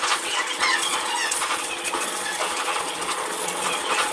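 Cornflour-coated chicken pieces frying in hot oil in a karahi: a steady sizzle with small pops.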